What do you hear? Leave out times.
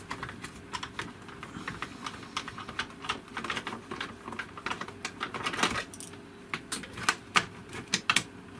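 A screwdriver clicks and scrapes against the hard plastic base of a Daewoo SDA1247 as rubber bungs are prised out and screws are worked loose. The taps come at an irregular pace.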